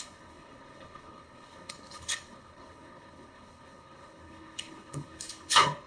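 Sparse light clicks and taps of kitchen utensils against a glazed ceramic plate as grilled fish is laid on it, with the loudest knock just before the end.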